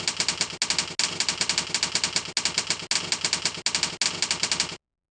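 Typewriter keys clacking in quick runs of about eight strokes a second, with short breaks between runs, as a line of text is typed; they stop about four and a half seconds in.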